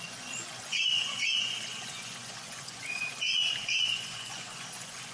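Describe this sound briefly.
Steady trickle of running water, with birds chirping over it.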